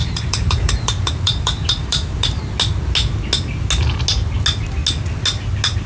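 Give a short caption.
Knife blade scraping scales off a small fish in quick, even strokes.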